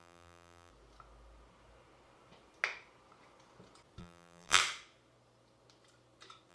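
Thin metal blade prying the front grille off a small round Ebai FZF-19YX7 Bluetooth speaker: a handful of sharp plastic clicks and snaps, the loudest about two and a half and four seconds in, as the grille comes free.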